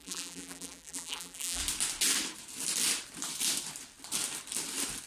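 Clear plastic film wrapped around a rolled diamond-painting canvas crinkling and rustling in a series of irregular bursts as it is handled and unwrapped.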